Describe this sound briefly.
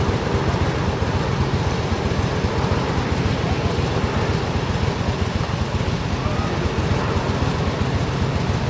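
Steady drone of emergency vehicle engines idling: a constant low hum with a steady tone in it, unchanging.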